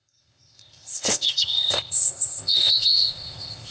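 Birds chirping and whistling in short, high-pitched calls, starting about a second in.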